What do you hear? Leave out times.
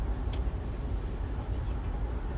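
Car driving at highway speed: steady low road and engine noise.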